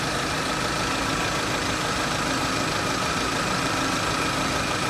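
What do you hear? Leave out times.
Car engine idling, heard up close in the open engine bay, with a steady high-pitched whine over the running: the strange noise the owner hears from the engine.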